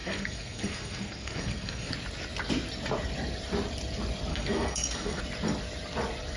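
Several house cats eating from bowls: an irregular patter of soft, wet chewing and licking clicks.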